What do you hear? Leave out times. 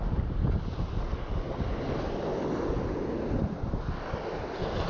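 Wind buffeting the microphone in uneven gusts over the wash of surf breaking on the beach.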